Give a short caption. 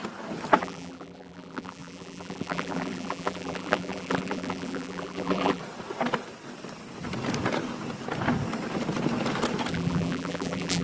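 Santa Cruz Bronson full-suspension mountain bike riding fast down a dirt forest trail. Its knobby tyres rumble over the dirt, with many sharp clicks and knocks as the bike rattles over roots and bumps.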